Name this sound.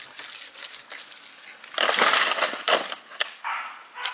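coconut husks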